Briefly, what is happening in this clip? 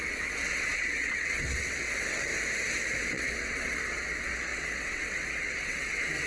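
Fire hose nozzle spraying water, a steady rushing hiss.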